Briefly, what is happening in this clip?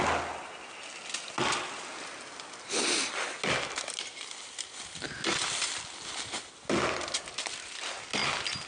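A Norlund tomahawk-style axe biting into the hard, dry wood of a standing dead oak, in a long series of sharp chopping strikes.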